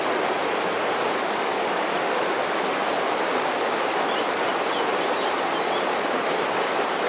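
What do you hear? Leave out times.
Shallow river running over a stony bed: a steady rushing and babbling of water through the riffles, even in level throughout.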